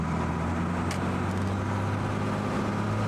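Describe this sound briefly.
12-valve Cummins diesel accelerating, heard from inside the cab, with its rebuilt HX35 turbo whistling as it spools.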